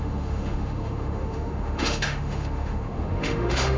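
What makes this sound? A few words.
boat engine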